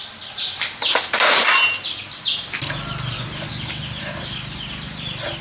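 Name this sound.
impact wrench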